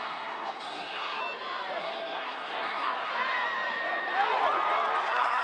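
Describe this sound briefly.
Football stadium crowd.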